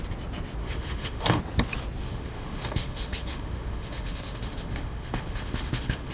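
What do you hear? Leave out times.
Blending stump rubbing graphite shading on a paper tile to soften it: a run of short, irregular scratchy strokes.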